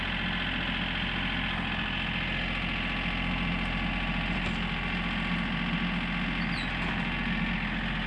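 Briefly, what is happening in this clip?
John Deere compact tractor's three-cylinder diesel engine running steadily while its loader grapple carries a log.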